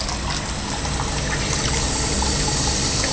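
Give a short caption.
Water splashing and trickling steadily into a reef aquarium sump from the drain pipe, over the low steady hum of the Bubble King Mini 200 protein skimmer's pump.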